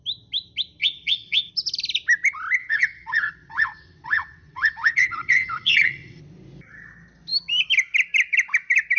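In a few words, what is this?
white-rumped shama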